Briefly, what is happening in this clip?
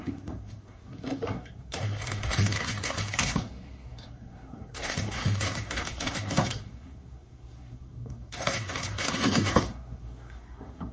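Electric sewing machine stitching a zipper into a trouser front, run in short spells.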